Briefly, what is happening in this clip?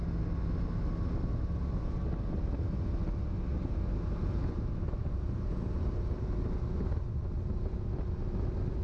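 Boat outboard motor speeding up.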